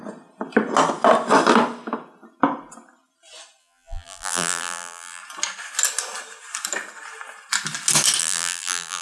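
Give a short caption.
Clicks, taps and knocks of hard plastic: a clear acrylic cotton-pad holder and cosmetic bottles being handled, set down and shifted on a shelf, with soft rustling between.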